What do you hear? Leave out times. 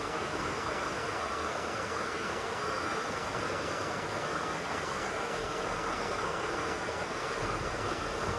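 Steady rain, a dense even hiss.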